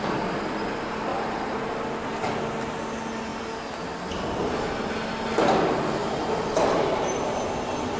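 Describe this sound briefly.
Heavy-gauge roll forming machine running as it forms 6 mm steel into a U channel.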